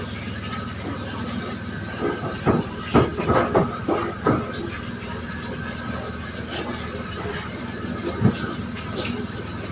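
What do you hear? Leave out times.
Handheld shower sprayer running water over a dog in a stainless-steel grooming tub, a steady hiss.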